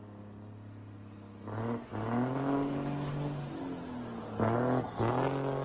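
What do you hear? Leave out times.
Diesel engine of a Volkswagen Constellation truck fitted with a long straight exhaust pipe, loud as it pulls away and accelerates. The pitch climbs and drops back several times.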